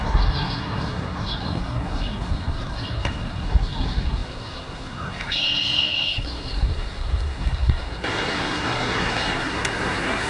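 Outdoor roadside ambience: a low, uneven rumble with a steady background hiss and short high chirps like birdsong. The background changes abruptly about eight seconds in.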